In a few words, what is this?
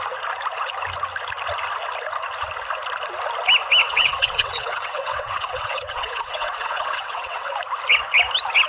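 thrush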